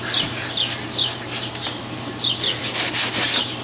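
A cloth rubbing on a shop's glass door as it is wiped, with a quick run of strokes about three seconds in. Birds chirp with short falling notes.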